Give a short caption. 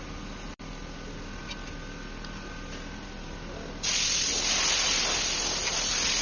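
Steady shop hum with a couple of sharp clicks from the wrench on the oil pan drain plug.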